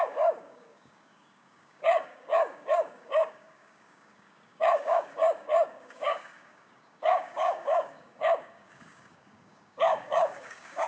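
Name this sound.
dog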